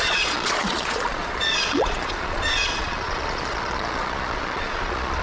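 Stream water rushing steadily, with a low rumble underneath and a few short high-pitched buzzes.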